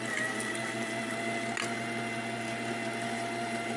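Electric meat grinder running steadily under load, its motor humming as it pushes partially frozen pork cubes through a coarse grinding plate. A single sharp click about two seconds in.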